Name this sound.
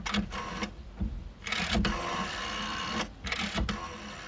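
rotary dial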